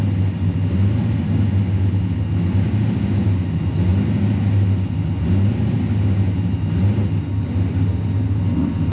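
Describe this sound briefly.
Turbocharged Mustang drag car's engine idling, heard from inside the cockpit.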